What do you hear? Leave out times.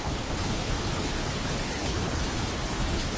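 Waterfall and whitewater cascade pouring over rock ledges at high flow: a loud, steady rush of water that does not change.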